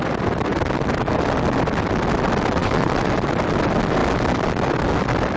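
Steady, loud rush of wind buffeting the microphone together with the running noise of a vehicle moving along a runway.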